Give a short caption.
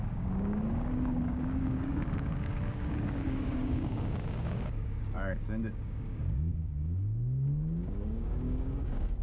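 BMW E36's inline-six engine revving up and down hard as the car slides around a dirt course.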